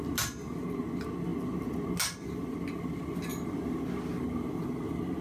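Hand hammer striking a chisel held on a forged steel leaf on the anvil, cutting in the leaf's veins: sharp metallic blows roughly two seconds apart, with a fainter one between them, over a steady low hum.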